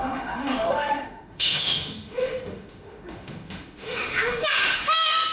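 A young child's voice calling out in short bursts, ending in a loud, drawn-out high call near the end.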